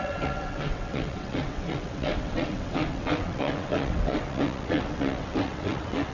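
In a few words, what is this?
steam locomotive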